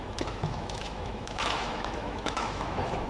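Badminton rally: sharp cracks of rackets striking the shuttlecock and the players' footsteps on the court, with the loudest hit about one and a half seconds in.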